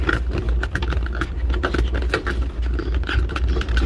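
Small irregular plastic clicks and light scraping as the removable chin cover of a full-face motorcycle helmet is unlatched at its side tabs and worked loose by hand.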